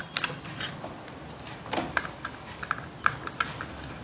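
Scattered light clicks and scrapes of fingers and a small screwdriver working a brass terminal screw with its wire on a plastic switch plate.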